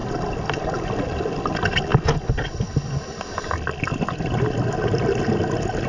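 Muffled underwater sound from a GoPro-type action camera: steady rushing, gurgling water with scattered short clicks and crackles as the camera moves through the water near a diver.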